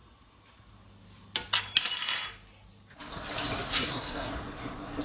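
Dumplings dropped by hand into a steel pot of boiling water, with a few quick splashes about one and a half seconds in. From about three seconds on there is general kitchen noise with dishes clinking.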